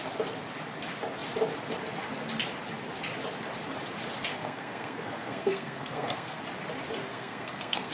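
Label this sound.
rain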